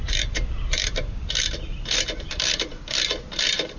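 Socket ratchet wrench clicking in short repeated strokes, about two a second, as it backs out a 3/8-inch bolt on the mower engine's cover.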